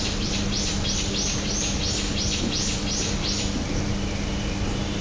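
A run of high, evenly repeated chirping calls from a small animal, about three a second, stopping a little under four seconds in. A faint steady low hum and hiss runs underneath.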